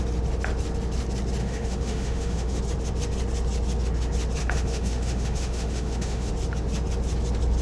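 Dry seasoning rub shaken from a plastic shaker bottle, the granules rattling in quick repeated shakes and pattering onto raw beef ribs.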